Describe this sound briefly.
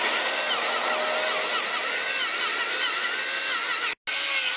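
Electric angle grinder fitted with a foam sanding pad, running steadily as it sands a wooden hammer handle, its whine wavering up and down in pitch.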